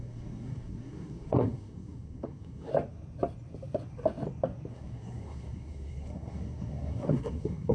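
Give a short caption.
Wooden boards knocking and tapping together as they are handled and fitted into a small box.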